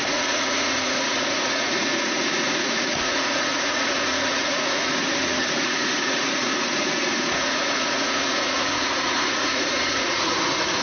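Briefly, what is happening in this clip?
Electric blower running steadily, pushing air through a venturi air amplifier: a constant motor whine with several tones over rushing air.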